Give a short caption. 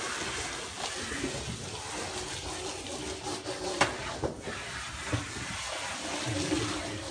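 Water running from a hose onto a horse's long tail, rinsing sand out of it.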